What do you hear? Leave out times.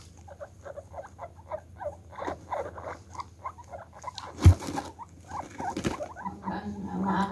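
Guinea pigs shuffling on wood-pellet bedding, the pellets rustling and clicking, with soft short guinea pig calls throughout.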